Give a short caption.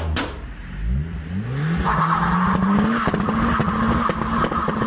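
Ford Escort Cosworth's turbocharged 2.0-litre four-cylinder rally engine, stationary, idling and blipped in three bursts of two or three quick revs, each burst set off with a volley of sharp exhaust bangs and pops.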